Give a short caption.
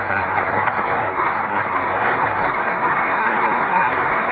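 Steady wind and road noise of a car driving, picked up by a camera mounted outside the body, with a faint low engine hum underneath.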